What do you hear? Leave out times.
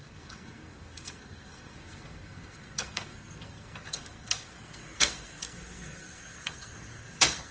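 Scattered sharp clicks and taps, about a dozen at irregular intervals, from hands handling plastic and metal parts inside a partly disassembled HP LaserJet Pro 400 M425 laser printer, over a low steady background hum.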